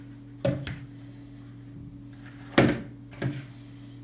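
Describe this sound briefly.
Bread dough being kneaded by hand on a floured wooden table.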